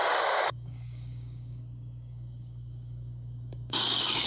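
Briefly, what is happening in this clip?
Radio static.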